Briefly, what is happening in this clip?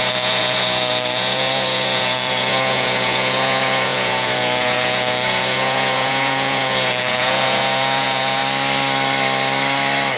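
Two-stroke chainsaw running steadily as it cuts through wooden deck planks.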